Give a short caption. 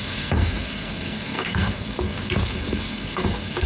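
Thin potato slices sizzling in a nonstick frying pan while a wooden spatula stirs them, knocking and scraping against the pan again and again.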